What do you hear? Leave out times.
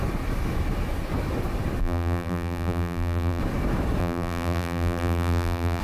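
Passenger train running along the line, a loud steady rumble of wheels on rails with short bursts of clatter now and then.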